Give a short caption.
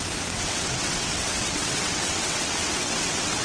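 Water released through a dam gushing and churning into the river below: a loud, steady rush of white water that holds unchanged throughout.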